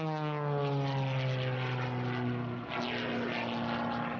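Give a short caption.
Propeller engine of a single-engine aerobatic airplane droning overhead.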